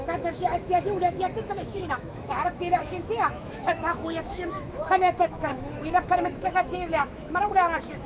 a woman sits on the ground, with a little wooden box and an old magazin, and talks very fast and intense and without a break.
(Sony D50, DPA4060)
Marrakesh, Morocco, 26 February 2014, 16:25